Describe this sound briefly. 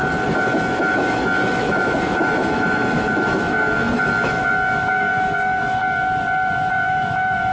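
Level-crossing warning bell ringing steadily as a Taiwan Railway local electric multiple-unit train runs over the crossing.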